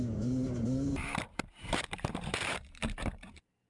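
Dirt bike engine running with a wavering pitch, then about a second in a jumble of crashing, scraping and rustling noise with sharp knocks as the bike goes down in tall grass. The sound cuts off suddenly shortly before the end.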